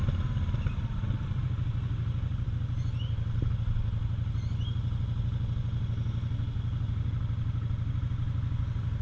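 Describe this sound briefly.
Cruiser motorcycle's engine running at low road speed, a steady low rumble.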